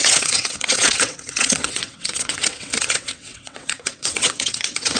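Paper wrapper of a Topps Heritage baseball card pack being torn and peeled off the cards by hand: dense crinkling and tearing, loudest in the first second or so, then thinning to scattered crackles.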